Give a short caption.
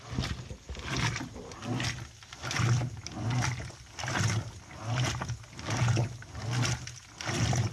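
Electrolux LDD16 16 kg top-loading washing machine agitating a load on its extra-low water level.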